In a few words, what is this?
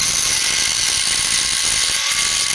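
angle grinder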